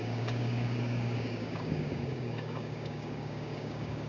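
Vehicle engine idling steadily off to one side, its low hum shifting slightly in pitch about halfway through, with a few faint light clicks over it.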